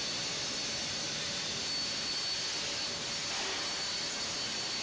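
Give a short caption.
Hypertherm HyPerformance CNC plasma torch cutting steel plate: a loud, steady hiss with a thin high whistle.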